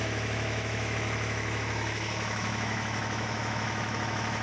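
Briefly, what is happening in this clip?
Tractor's diesel engine running steadily, heard from the driver's seat, with a deep low hum.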